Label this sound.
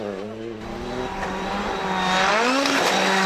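rally car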